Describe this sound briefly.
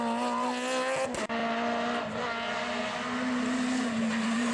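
Renault Clio R3 rally car's four-cylinder engine revving hard, its pitch climbing through the gears and dipping as the driver brakes and shifts down for corners.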